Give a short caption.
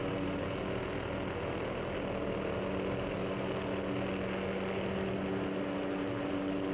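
Light helicopter flying a sock line: steady engine and rotor sound with a constant hum, growing gradually louder as it approaches.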